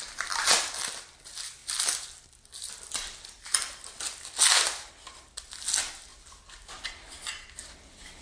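Plastic shrink wrap crinkling and tearing in irregular bursts as it is peeled off a scooter's armrests by hand.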